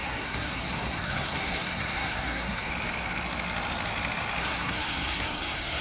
Wald-Michelbach, Deutschland - Preparation for winter
On this rainy spring day a man took preparations for the comming winter by making firewood. Recorded with the internal stereo miks of Tascam DR100 MKII.
Wald-Michelbach, Germany